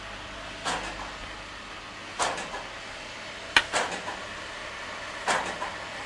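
Rebuilt Colossus code-breaking computer running: a steady machine hum with a sharp click about every second and a half.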